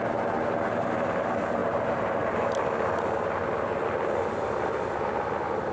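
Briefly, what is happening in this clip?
Black Hawk military helicopter flying overhead.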